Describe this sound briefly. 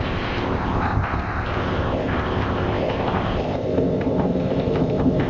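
Aling-Aling waterfall pouring into its plunge pool: a loud, steady rush of falling water, heard close up from under the falls as spray splashes onto the microphone.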